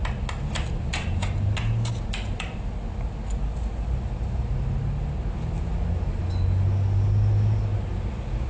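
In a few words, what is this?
pipe welding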